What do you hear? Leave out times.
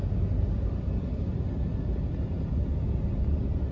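Inside a car cabin.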